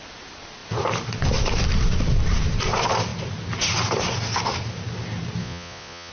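Paper rustling and shuffling close to a microphone, as pages are handled: a run of short, crisp rustles from about a second in to about five seconds in, with quiet room tone around them.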